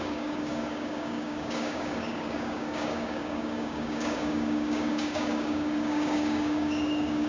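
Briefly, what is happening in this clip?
MIC 80 bar straightening machine running with a steel bar passing through it: a steady machine hum with frequent metallic knocks and rattles.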